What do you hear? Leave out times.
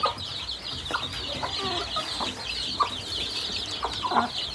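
Chickens clucking while feeding, with many short calls scattered throughout. Over them runs a continuous high chatter of chicks peeping.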